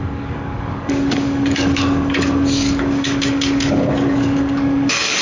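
Hand-pulled chain hoist (chain fall) working: a run of sharp metallic ratchet clicks over a steady hum. About four and a half seconds in, this gives way to a louder, steady hiss.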